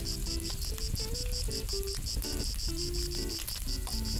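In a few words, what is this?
cricket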